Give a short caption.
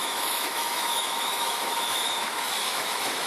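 Horse treadmill running under a walking horse: a loud, steady mechanical noise from the motor and moving belt, with a faint high whine over it.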